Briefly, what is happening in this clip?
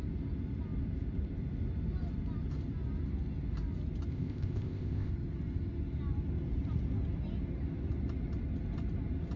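Steady low rumble of a jet airliner's cabin while it taxis after landing, with the engines running at low taxi power, heard from inside the cabin.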